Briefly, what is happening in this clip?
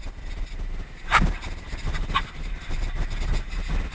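Full-suspension mountain bike (Trek Remedy 8) running fast down a rough trail: a continuous rumble and rattle of tyres, chain and frame over dirt and wooden boardwalk.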